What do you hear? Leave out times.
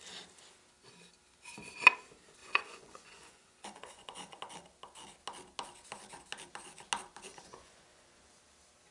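Hand tools working wood on a wooden workbench.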